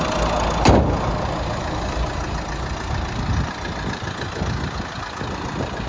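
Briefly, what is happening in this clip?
Renault 1.5 dCi four-cylinder turbodiesel idling steadily.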